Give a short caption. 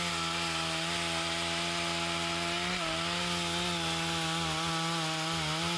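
Two-stroke chainsaw running at high revs while cutting mahogany, its engine note steady but dipping briefly a few times as the chain bites under load.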